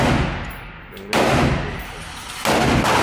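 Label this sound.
handgun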